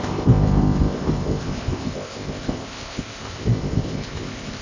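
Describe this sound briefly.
Steady rain with rolls of thunder.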